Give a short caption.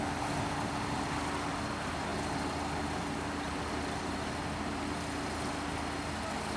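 Truck engines running steadily at a constant speed: a low, even hum over a wash of noise.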